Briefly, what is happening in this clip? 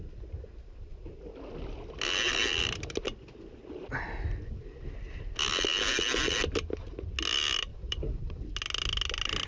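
Large conventional saltwater reel on a heavy boat rod ratcheting in four rasping bursts.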